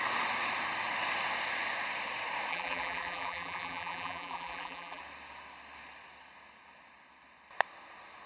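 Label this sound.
tram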